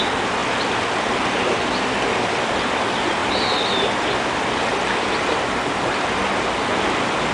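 Shallow rocky river running steadily over stones in small riffles. Two brief high-pitched peeps stand out above the water, one at the start and one about three and a half seconds in.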